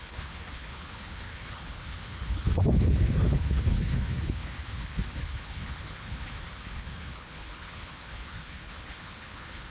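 Low, irregular rumble of wind on the microphone, swelling for a couple of seconds about two and a half seconds in around one spoken word, then easing off.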